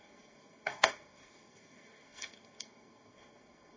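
Plastic lid being pulled off a container and set down: two sharp clicks close together about a second in, then a couple of fainter taps.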